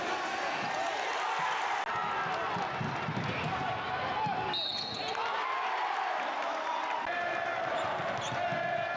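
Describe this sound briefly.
Live game sound from a basketball court: a ball dribbling on the hardwood floor amid indistinct voices in a large arena, switching abruptly several times as the footage jumps between plays.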